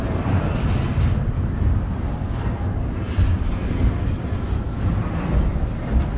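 Double-stack intermodal train's well cars rolling past close by at speed: a steady, loud low rumble of steel wheels on the rails.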